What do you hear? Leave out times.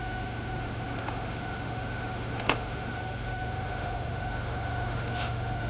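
Japanese railway level-crossing warning bell ringing steadily, heard from inside a car waiting at the crossing, over the car's low idling hum.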